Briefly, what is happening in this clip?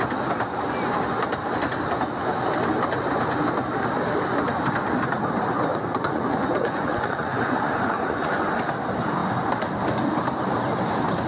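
Open carriage of a 15-inch-gauge miniature steam railway rumbling and clattering steadily over the rails.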